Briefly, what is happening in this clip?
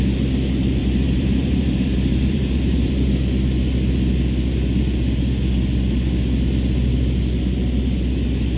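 Cessna 150's four-cylinder Continental O-200 engine droning steadily in flight, heard inside the cabin with airflow hiss.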